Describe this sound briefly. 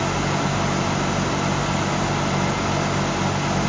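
ÖBB Cityjet (Siemens Desiro ML) electric multiple unit standing with its ventilation and electrical equipment running: a steady rushing fan noise with a few held humming tones.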